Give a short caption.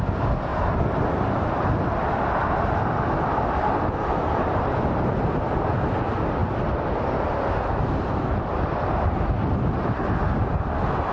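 Steady motorway traffic noise: the tyres and engines of lorries and cars passing at speed merge into one even rush, with no single vehicle standing out.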